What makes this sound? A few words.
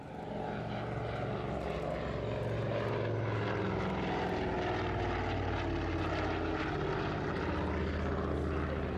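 propeller aircraft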